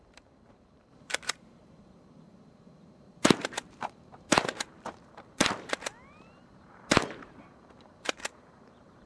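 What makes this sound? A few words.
rifle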